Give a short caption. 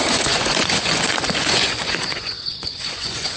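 Rustling and crinkling of dry leaves and forest debris being pushed aside and handled by hand while a mushroom is uncovered and picked, a scatter of small irregular crackles.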